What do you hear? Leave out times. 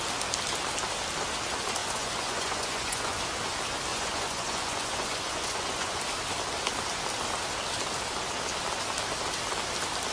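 Steady rain falling on tree foliage: an even hiss with scattered sharp ticks of individual drops.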